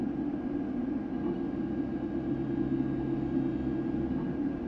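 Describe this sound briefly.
Phrozen Shuffle resin 3D printer running mid-print: a steady machine hum.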